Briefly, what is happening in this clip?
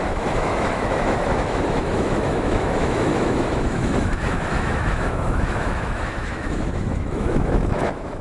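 Wind rushing over a bicycle helmet camera's microphone on a moving road bike, mixed with tyre noise on the road.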